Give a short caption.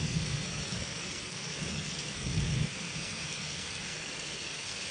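Heavy rain pouring steadily in a thunderstorm.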